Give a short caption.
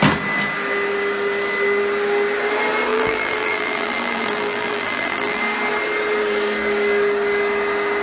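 Oreck XL upright vacuum cleaner running on carpet with a steady motor whine.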